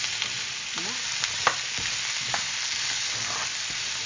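Diced zucchini, onion and garlic sizzling in olive oil in a skillet with a steady hiss, while a spatula stirs them, clacking against the pan a few times.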